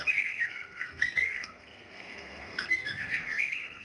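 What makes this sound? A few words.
bird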